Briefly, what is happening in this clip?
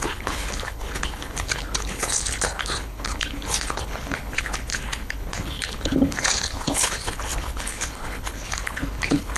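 Two people eating dahi puri fast: irregular crunching of the crisp puri shells and chewing, close to the microphone.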